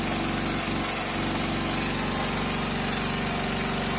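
Sakura Storm D9000E portable generator's engine running steadily under load from a load bank, an even, unchanging hum.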